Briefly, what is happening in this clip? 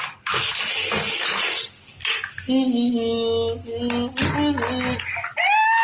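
Water splashing and sloshing in a soapy bathroom sink as toy figures are pushed through it, in short irregular bursts.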